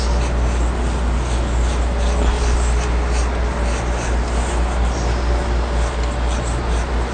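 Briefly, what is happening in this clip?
Markers scratching across a painted board as two artists draw, over a steady low electrical-sounding hum with a few faint ticks and scrapes.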